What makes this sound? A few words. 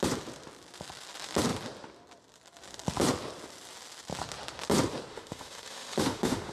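fireworks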